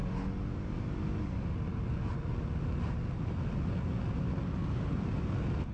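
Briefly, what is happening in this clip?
Mercedes-Benz C350's 3.5-litre V6 pulling hard from first gear.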